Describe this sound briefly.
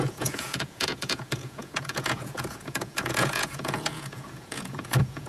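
Small plastic clicks and rattles as a hazard light switch wiring plug is handled and pushed into its socket.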